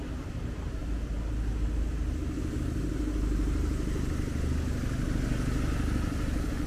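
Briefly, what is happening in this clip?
Motor vehicle engine running close by in the street.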